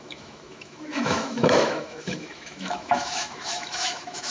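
The removable non-stick pan of a T-fal ActiFry air fryer being handled, its metal bowl and clip-on handle knocking and clattering. There is one louder knock about two seconds in and a sharp click about three seconds in.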